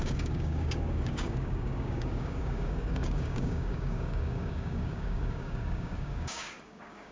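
Low rumble of a car's engine and tyres heard from inside the cabin while driving slowly, with scattered light clicks and ticks. The rumble cuts off about six seconds in, followed by two brief hissing noises.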